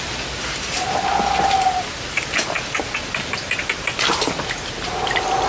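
Dry leaves and twigs crackling underfoot in a run of sharp clicks in the middle, as a man creeps over a leaf-littered stream bed. A soft held note of about a second, made through pursed lips, comes about a second in and again near the end.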